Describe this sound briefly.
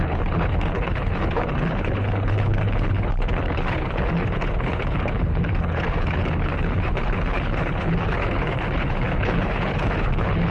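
Heavy storm rain beating on a moving car, heard from inside the cabin as a loud, unbroken din over the low hum of the engine and tyres on the wet road.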